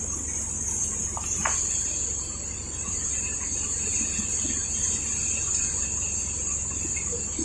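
Paddy thresher running steadily while rice sheaves are fed in: a continuous high-pitched hiss over a steady low hum, with a couple of short clicks about a second in.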